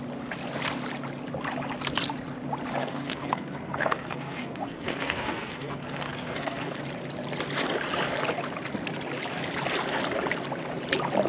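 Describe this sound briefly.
Kayak paddle strokes: repeated splashes of the blades in lake water, with water running off them.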